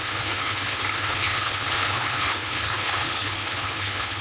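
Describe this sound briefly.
Bok choy and mushrooms sizzling steadily in a hot wok as they are stir-fried with a spatula.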